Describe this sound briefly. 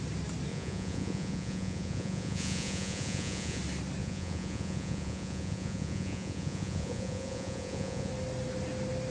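Interior of a LiAZ-5292.21 diesel city bus under way: steady engine and road hum.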